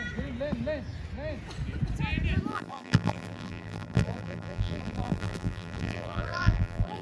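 Voices of players and spectators calling out across a soccer pitch, with a few sharp thuds of a soccer ball being kicked. The clearest thud comes a little before halfway, another about a second later and one near the end.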